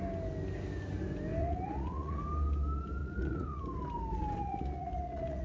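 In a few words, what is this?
ambulance siren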